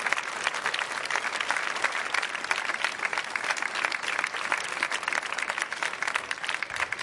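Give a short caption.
Audience applauding.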